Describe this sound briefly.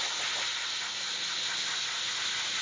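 Handheld abrasive blaster driven by compressed air, blasting coal slag grit against the rusty underside of a steel truck hood: a steady hiss of air and grit.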